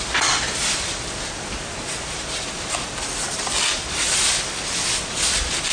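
Photo cards being handled and slid across a table: a few short rustles and taps, the sharpest about half a second in and a longer rustle near the end.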